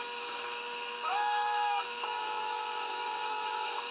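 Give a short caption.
EMCO Compact 5 PC lathe running with a steady whine of several tones, while sandpaper rubs the spinning wooden pawn in repeated stretches of hiss.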